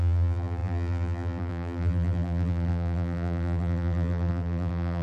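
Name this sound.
street ambience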